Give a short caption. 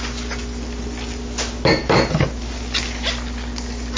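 Amber glass fragrance-oil bottles handled and set down on a wooden table: light clinks and taps.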